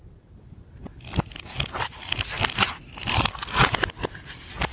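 Plastic DVD case being handled, played backwards: after about a second of quiet, a run of clicks, crinkly scraping and rattles, with one sharp click a little before the end.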